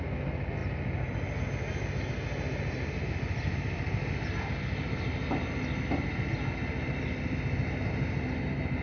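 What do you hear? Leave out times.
Crane engine running steadily while it holds a wooden fishing boat on its hook: a low rumble with a steady high whine over it.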